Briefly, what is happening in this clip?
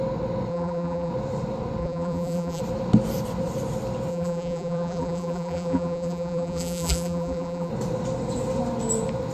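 Steady background hum with a pitched drone.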